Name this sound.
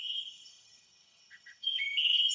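songbird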